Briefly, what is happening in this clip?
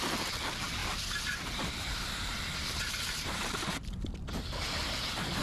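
High-pressure water jet spraying against the side and wheels of a truck, a steady hiss of water on metal that breaks off briefly a couple of times.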